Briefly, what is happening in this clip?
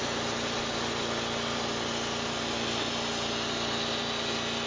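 Portable bandsaw mill running steadily, its band blade cutting lengthwise through a mesquite log as the sawhead travels along it.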